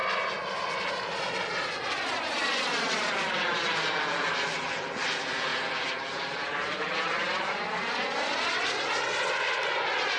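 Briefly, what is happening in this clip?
Small gas-turbine engine of a radio-controlled de Havilland Vampire model jet, running as the model climbs away and flies overhead.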